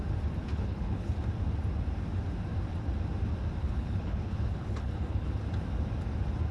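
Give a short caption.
Steady low rumble of an Airbus A380's Engine Alliance GP7200 engines and airflow, heard inside the cabin on final approach with the flaps extended.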